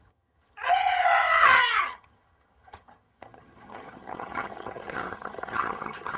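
A loud human scream lasting about a second and a half, falling in pitch as it dies away. After a brief silence, a faint steady background murmur follows.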